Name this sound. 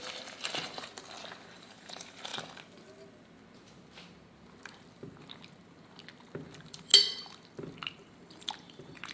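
boiling liquid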